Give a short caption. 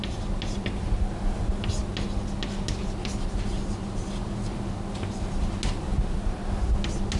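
Chalk on a blackboard during writing: many short taps and scratches, irregular and close together, over a low steady hum.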